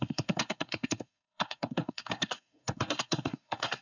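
Fast typing on a computer keyboard: rapid runs of key clicks broken by two short pauses.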